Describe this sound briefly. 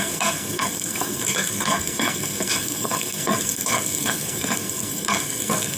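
Crushed garlic sizzling in hot oil in a frying pan, with a steady hiss. A spatula scrapes and taps against the pan at irregular moments as the garlic is stirred.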